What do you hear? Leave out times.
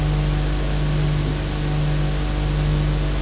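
Steady low electrical mains hum under a constant hiss.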